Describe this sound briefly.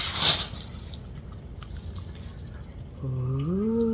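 Wrapping paper rustles briefly as a package is unwrapped.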